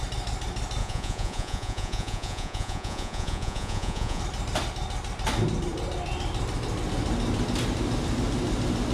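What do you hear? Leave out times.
Wood-Mizer LT35 sawmill running.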